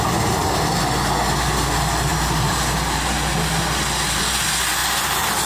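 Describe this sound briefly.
Snowplow trucks driving by while plowing.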